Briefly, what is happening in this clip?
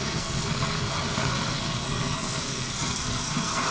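Oxyacetylene brazing torch flame hissing steadily while heating a copper refrigerant line joint.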